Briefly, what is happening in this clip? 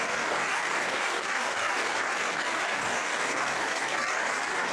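Large audience applauding steadily, the clapping starting the moment the orchestra's final piece ends.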